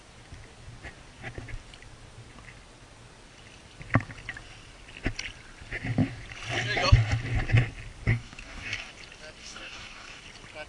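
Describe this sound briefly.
Sea water sloshing and splashing around a camera held at the waterline.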